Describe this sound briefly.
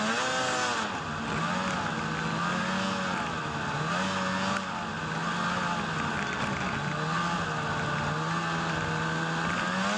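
Snowmobile engine running on a trail ride.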